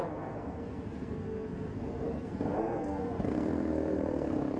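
Several sport motorcycle engines idling and revving together over a steady rumble, with the pitch rising and falling in the second half.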